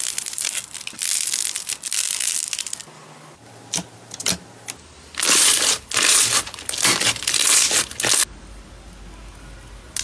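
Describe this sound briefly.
Slime squeezed, pressed and stretched by hand, making repeated sticky crackling and popping sounds. The pops come in runs with short breaks between them.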